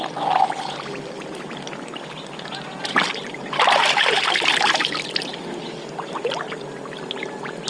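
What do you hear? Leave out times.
Splashing in shallow muddy water in several separate bursts with quieter gaps between, as someone wades and grabs a large armored catfish by hand.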